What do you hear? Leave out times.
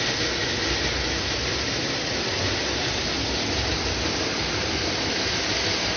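Märklin H0 model freight train, a long rake of Ommi 51 wagons, rolling over metal track with a steady clatter.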